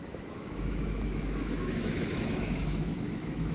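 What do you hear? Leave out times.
Road traffic passing on the street beside a moving bicycle, cars going by.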